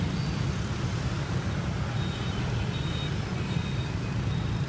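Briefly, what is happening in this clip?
Dense motorbike and scooter traffic passing close by: a steady rumble of many small engines.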